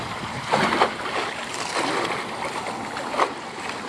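Choppy water lapping and splashing, with irregular louder splashes, the strongest about a second in.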